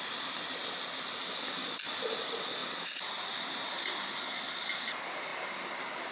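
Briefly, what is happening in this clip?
Kovea portable gas stove burner hissing steadily on a low flame.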